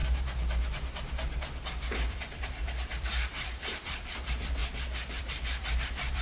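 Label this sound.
paintbrush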